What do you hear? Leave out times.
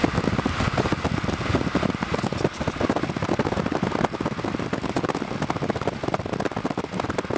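Car driving at night, with a steady rush of road and tyre noise heard from inside the vehicle.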